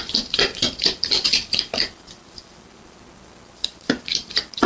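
A deck of tarot cards being shuffled by hand, overhand: quick papery card-on-card flicks, about six a second, that stop about one and a half seconds in and start again with a few more flicks near the end.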